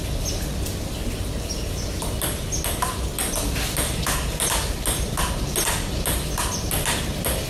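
Table tennis forehand rally: a ping-pong ball being hit back and forth, making sharp clicks on the bats and table. The clicks come in an even rhythm of about three a second, settling in about two and a half seconds in.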